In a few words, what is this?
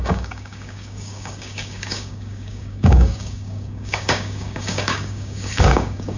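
groceries set down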